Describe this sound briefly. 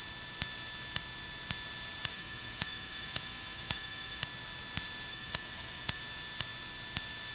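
Steady high-pitched electrical whine made of several flat tones.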